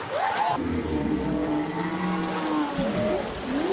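A low, drawn-out, moo-like vocal sound, most likely a human shout slowed down with a slow-motion replay. It holds long, low pitches that bend, then rise near the end. The sound changes abruptly about three-quarters of a second in, and the high end drops away.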